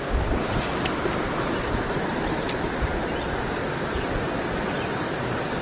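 Creek water flowing steadily over a shallow, rocky riffle, with two faint clicks, one at the start and one about two and a half seconds in.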